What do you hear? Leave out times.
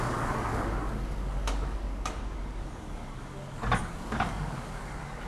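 A car passing slowly.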